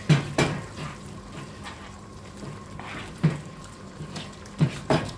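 A spatula stirring baby-fish stew in coconut milk in a frying pan: a wet, sloshing stir with a handful of sharp knocks of the spatula against the pan, several close together near the end.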